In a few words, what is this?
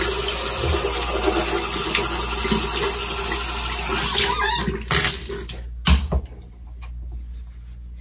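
water tap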